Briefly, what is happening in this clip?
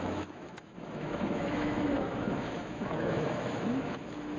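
Speech only: low, indistinct children's voices.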